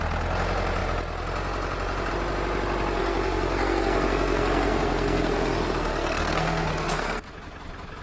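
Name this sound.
tractor engine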